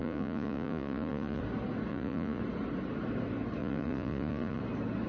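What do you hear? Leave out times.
New York City subway train in motion, heard from inside a car: a steady running rumble of wheels on rail and motors.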